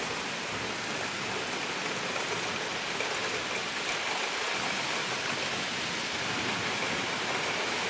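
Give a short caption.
Heavy thunderstorm rain pouring steadily.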